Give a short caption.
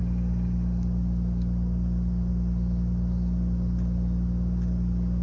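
A ferry's diesel engines running steadily, a deep, even drone with several steady low tones, as the ship moves slowly into harbour.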